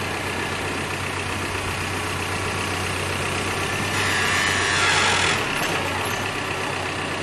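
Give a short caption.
Caterpillar 420F backhoe loader's diesel engine running steadily while the backhoe boom and bucket are worked hydraulically, part of cycling the hydraulic fluid through the system at startup.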